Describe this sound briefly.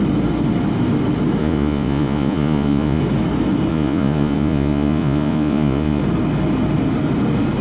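Steady low rumble of cabin noise inside a Boeing 777-200 taxiing on the ground, its Rolls-Royce Trent engines at low taxi power, with a faint steady high whine above.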